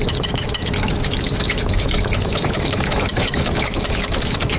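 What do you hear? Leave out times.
Wire balloon whisk beating double cream with lemon and sugar in a glass bowl for syllabub: rapid, even clicking of the wires against the glass, over a steady hiss and low rumble from the wok of oil deep-frying fritters on a gas burner.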